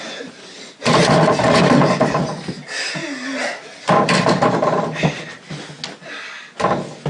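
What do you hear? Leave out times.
A small basketball banging against an over-the-door mini hoop's backboard and the door it hangs on, in four loud bursts of thuds and rattling, with short cries from children.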